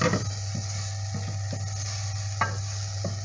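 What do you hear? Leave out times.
Wooden spoon stirring and scraping diced pancetta with butter and flour in a pan, knocking against the pan at irregular intervals.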